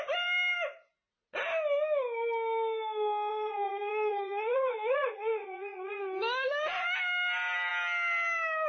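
Siberian husky howling: a short wavering howl, a brief pause, then one long howl of about eight seconds that wobbles in pitch and jumps higher about two-thirds of the way through.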